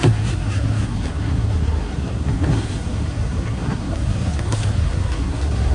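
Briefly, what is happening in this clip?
Beekeeping work at an open hive.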